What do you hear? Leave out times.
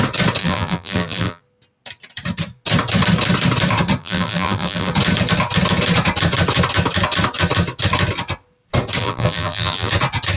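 Brother Charger 11 portable manual typewriter being typed on fast: runs of rapid clacking keystrokes, broken by short pauses.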